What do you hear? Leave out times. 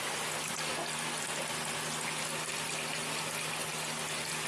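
Water trickling and pouring steadily in a small aquaponics tank, with a steady low hum underneath.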